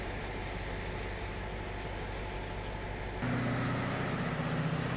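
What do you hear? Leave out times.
Freight train of container wagons rolling past: a steady rumble of wheels on rail with a faint steady whine.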